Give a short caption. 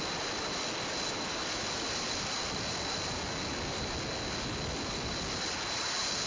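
Steady road noise of a car crossing the Mackinac Bridge: an even hiss of tyres and wind, with a faint high whine held throughout.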